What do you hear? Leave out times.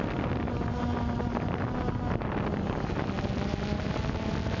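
Motors and propellers of a camera drone humming steadily, with several close tones drifting slightly up and down in pitch.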